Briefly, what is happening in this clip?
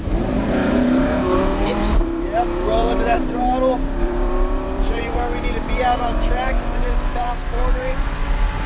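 Lamborghini Huracán LP610-4's 5.2-litre V10 accelerating hard out of a slow corner, heard from inside the cabin.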